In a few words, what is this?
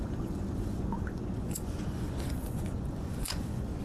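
clicks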